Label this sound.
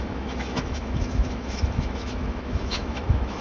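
paper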